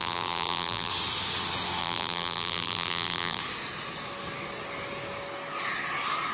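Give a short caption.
Kärcher carpet-cleaning wet vacuum running steadily with a high whine.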